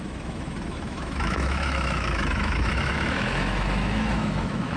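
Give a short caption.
Garbage truck with a ShinMaywa G-RX packer body, its diesel engine running with a low hum.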